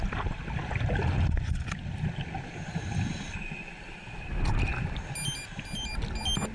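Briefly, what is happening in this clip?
Water heard from a camera held underwater.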